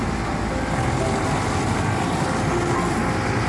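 Diesel engines of several farm tractors running together under load, pulling a heavily loaded sugarcane trolley: a dense, steady engine noise.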